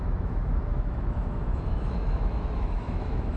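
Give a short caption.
Vintage tramcars running on street track: wheels rumbling over the rails with the motors' steady hum.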